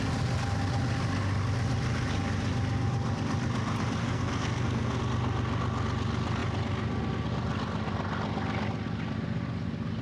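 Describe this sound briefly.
BNSF GE diesel-electric locomotives (an ET44C4 leading two ES44C4s) approaching and passing under power.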